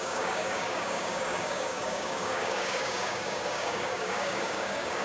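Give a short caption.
Hose-fed torch flame blowing steadily as it heat-shrinks window tint film onto a car's curved rear glass.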